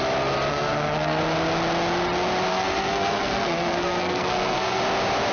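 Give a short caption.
Single-seater racing car's engine accelerating at full volume, its pitch climbing steadily.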